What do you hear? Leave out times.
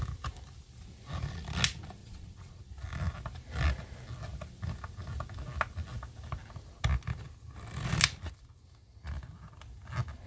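Screwdriver turning T10 Torx screws out of a plastic power-mirror motor mount, with low rumbling handling noise and scraping, broken by a few sharp clicks.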